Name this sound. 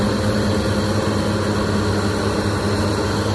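heavy machinery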